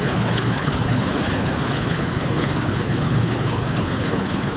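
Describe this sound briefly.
Steady low background rumble with no distinct calls or events.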